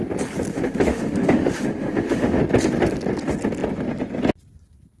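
A wheeled wooden shade shelter with a corrugated roof being pushed over bumpy pasture, its frame and roof rattling in a steady noisy clatter that cuts off suddenly near the end.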